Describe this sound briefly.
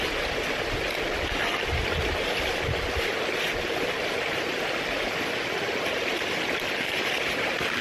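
Titanium mug lifted off a small gas backpacking stove.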